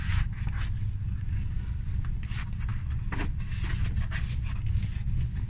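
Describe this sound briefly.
Paper rustling and sliding by hand as journal pages are turned and stiff photo cards are lifted and shuffled, in short irregular scrapes over a low steady hum.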